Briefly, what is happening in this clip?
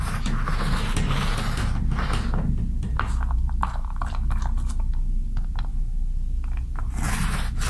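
Paint roller spreading contact cement adhesive onto drywall: a scraping, rolling noise in repeated back-and-forth strokes, with short pauses between stretches.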